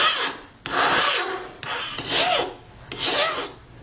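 Flat hand file rasping across a small black-oxided steel anvil point held against a wooden bench pin, in four even strokes about a second apart, rounding the point's top into an arc.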